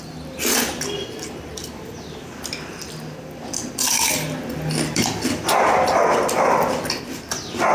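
A crisp bite into a whole raw onion about three and a half seconds in, then close-miked crunchy, wet chewing of the onion and a handful of rice. A sharp click comes about half a second in.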